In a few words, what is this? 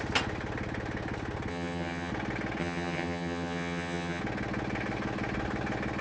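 tractor engine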